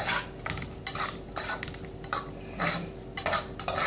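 A metal spoon scraping and clinking against the side and bottom of a metal saucepan as a minced chicken salad is stirred and tossed, in uneven strokes about twice a second.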